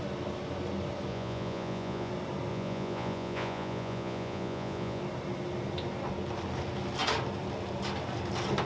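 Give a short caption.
Glutinous-rice donuts sizzling steadily in deep-fryer oil.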